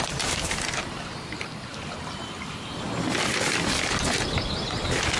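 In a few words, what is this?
paper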